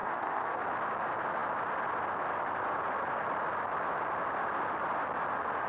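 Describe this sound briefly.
Skyteam Monkey 125 cc motorcycle riding at a steady speed: an even rush of wind on the microphone and engine noise, holding one level with no clear engine note or changes.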